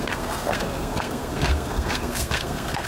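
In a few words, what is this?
footsteps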